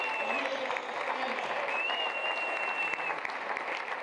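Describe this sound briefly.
Audience applauding in a long, steady round of clapping, with a few voices calling out over it.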